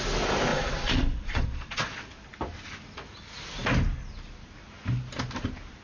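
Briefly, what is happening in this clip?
Wooden window frame being fitted into a timber wall opening: several sharp wood-on-wood knocks.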